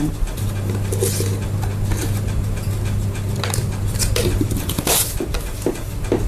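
Light clicks and knocks of a plastic measuring scoop against a shake-powder tub and a steel mixer jar during scooping, with one sharper knock about four and a half seconds in. A steady electrical hum runs underneath.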